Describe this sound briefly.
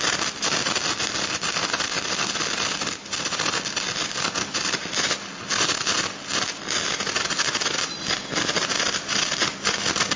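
Stick welding with a hardfacing electrode on a steel power-hammer die.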